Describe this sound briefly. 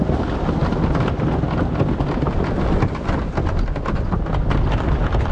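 Strong wind buffeting the microphone aboard a heeled sailboat in rough sea, over the rush of waves and spray along the hull, with many short sharp hits of spray.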